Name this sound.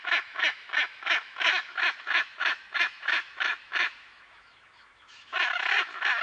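macaw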